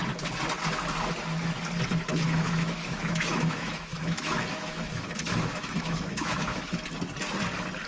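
Water running and splashing, with many small clicks through it and a low steady hum underneath.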